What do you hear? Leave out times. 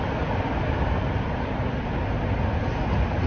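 A Toronto subway train (a Toronto Rocket) running at speed, heard from inside the car: a steady, loud, low rumble of wheels on rail and running gear.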